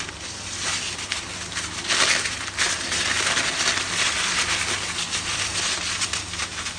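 Paper towel rustling and crinkling faintly in the hands as it wipes thick silicone oil out of an RC car's differential, over a low steady hum.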